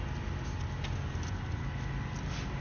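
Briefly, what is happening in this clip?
An adult dog and a puppy play-wrestling, their paws and claws scuffling and clicking lightly on paving stones, over a low steady hum.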